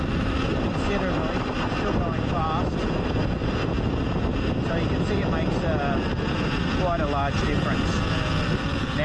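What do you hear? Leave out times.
Steady loud wind rush on the microphone and road noise from a Surron Ultra Bee electric dirt bike coasting downhill at speed, freewheeling with its regenerative braking set to zero.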